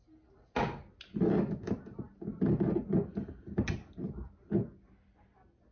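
Kitchen handling sounds: a sharp knock about a second in, then a few seconds of irregular knocks and clatter as bottles of sesame oil and soy sauce are opened, poured into a measuring spoon and put down.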